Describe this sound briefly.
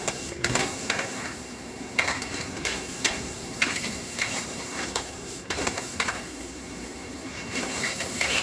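Metal spatula scraping and clanking against a wok in quick, irregular strokes while food sizzles steadily in hot oil: stir-frying noodles over a gas burner.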